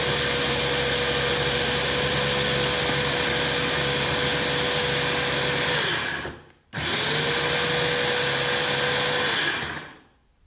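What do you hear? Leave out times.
Electric mini food chopper grinding dry biscuits into crumbs.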